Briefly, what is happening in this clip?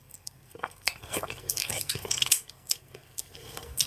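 Close-miked eating of fufu with ogbono and ewedu soup: soft, wet chewing broken by many sharp lip smacks and mouth clicks at an irregular pace.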